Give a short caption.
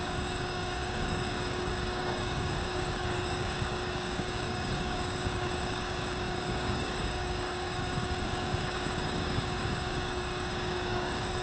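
Electric motor and propeller of an RMRC Penguin FPV plane running at a steady cruise, heard from the onboard camera: a constant whine of several fixed tones over steady wind rush.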